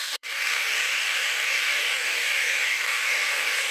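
Onions and spices frying in an aluminium pot, a steady sizzle, with a brief drop-out about half a second in.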